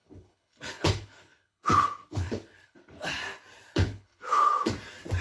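Repeated thuds of hands and feet landing on a wooden floor during burpees, a thud every second or so, with heavy exhaled breaths and grunts between them.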